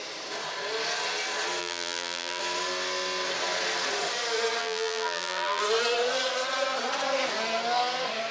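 Renault R.S.17 Formula 1 car's 1.6-litre turbocharged V6 hybrid engine running at low revs, then revving up and down as the car pulls away from the garage. It grows louder from about four and a half seconds in.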